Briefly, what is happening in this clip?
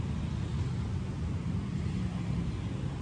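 Street traffic passing continuously, a steady low rumble of vehicle engines and tyres.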